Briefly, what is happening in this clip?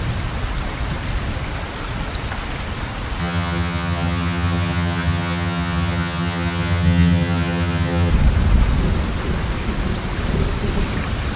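Heavy rain falling steadily.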